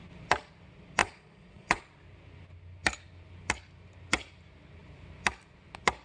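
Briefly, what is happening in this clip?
Cold Steel Trail Hawk tomahawk chopping into wood.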